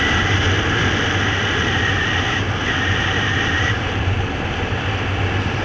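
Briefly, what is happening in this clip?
Wind rushing over the microphone of a camera on a paraglider in flight: a steady airflow noise that swells and eases, with a faint high whistle coming and going.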